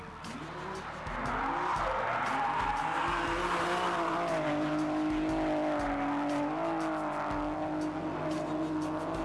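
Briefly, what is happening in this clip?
Supercharged BMW M3 drift car's engine held at high revs, its pitch rising and falling with the throttle as the car slides, with tyres squealing.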